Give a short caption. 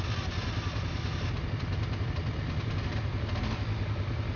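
ATV engines idling steadily.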